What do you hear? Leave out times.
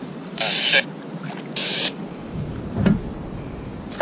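Rod-and-reel and kayak handling noise while a hooked lingcod is fought from the kayak.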